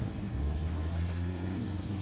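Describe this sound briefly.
Speedboat engine droning low and steady over rushing water and spray.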